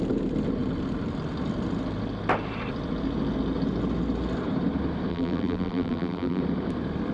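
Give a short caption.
The Zenith STOL CH 701's 100-hp Rotax 912ULS engine starting.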